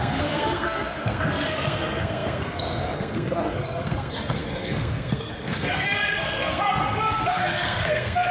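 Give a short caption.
Basketball game sounds in a large gym: the ball bouncing on the court amid many overlapping voices of players and spectators calling out.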